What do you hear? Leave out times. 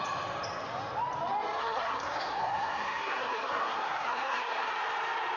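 Futsal match play in an echoing sports hall: players' shoes squeaking repeatedly on the hardwood court, with sharp knocks of the ball being struck and players' voices.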